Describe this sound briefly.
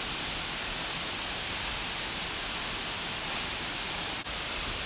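Large waterfall plunging into its pool: a steady, unbroken rush of water noise.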